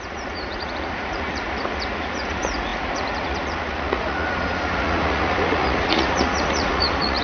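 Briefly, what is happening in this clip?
Outdoor ambience fading in: a steady rushing background noise with small birds chirping many times, high and short.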